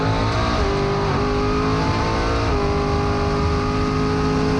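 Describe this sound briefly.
Twin-turbo 427ci LS V8 idling with a fast, lumpy, even pulse.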